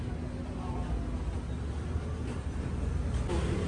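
Street traffic noise: a steady low rumble of road vehicles, with a steady hum that stops about a second in.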